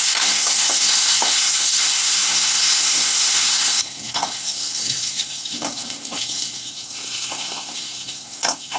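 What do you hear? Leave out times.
Pieces of flounder, coated in flour and egg, sizzling in hot vegetable oil in a frying pan.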